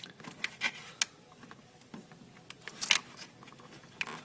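Hands working a hose and plastic connector back into place in a truck's engine bay: scattered light clicks and rubbing, with a sharper click a little after three seconds in.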